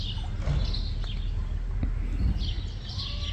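Small garden birds chirping over and over in short, high notes, with a steady low rumble underneath and a couple of soft knocks about halfway through.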